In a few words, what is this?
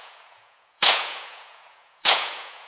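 pistol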